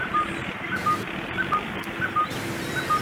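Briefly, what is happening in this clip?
A bird repeating a short two-note call.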